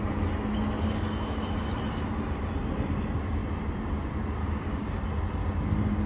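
A steady low mechanical drone with a constant hum, as of an engine running, with a few faint clicks about half a second in.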